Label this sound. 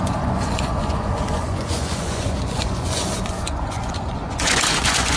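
handling noise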